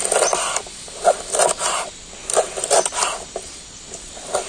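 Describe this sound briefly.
A kitchen knife chopping green peppers on a wooden cutting board.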